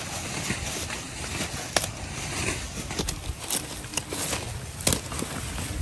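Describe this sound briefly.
Dry corn husks crackling and tearing in quick, irregular strips as ears of field corn are husked by hand with a pointed husking peg.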